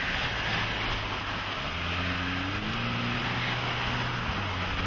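Car engine running under way. Its note steps up in pitch about two and three seconds in and settles back near the end, under a steady rush of wind on the microphone.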